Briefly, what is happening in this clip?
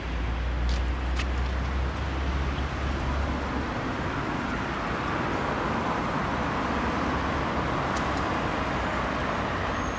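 Road traffic: a steady wash of passing cars.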